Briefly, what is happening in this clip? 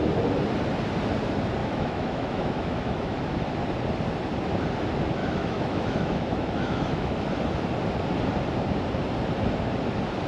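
Steady rushing tyre and wind noise from a car driving along the road.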